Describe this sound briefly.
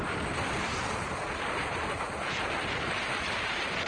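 Wind buffeting and rushing over the phone's microphone during a ride on an open two-wheeler, a loud noise that swells and eases.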